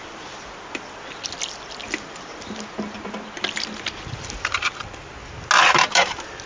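Water splashing onto hands from a hanging metal hand washer as its valve rod is pushed up, in a short loud burst about five and a half seconds in, after a few light knocks and clicks.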